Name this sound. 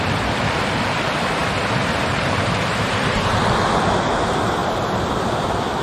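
river rapids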